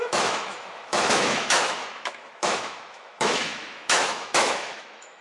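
STI Range Master pistol in .45 ACP firing about seven shots at an unhurried pace, some in quick pairs, each crack followed by a decaying echo.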